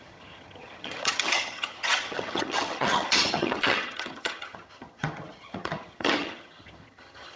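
A quick, irregular run of sharp swishes and clacks, about a dozen over some five seconds, like martial-arts weapon swings and strikes added to a film fight. The last and longest swish comes about six seconds in.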